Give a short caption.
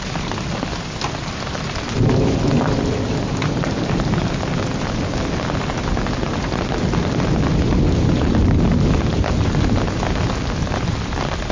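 Steady rain falling during a thunderstorm, with individual drops ticking on nearby surfaces.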